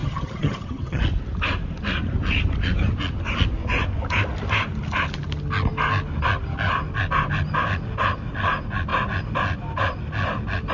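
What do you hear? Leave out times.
A pit bull panting fast and steadily in quick, even breaths, winded from swimming and play.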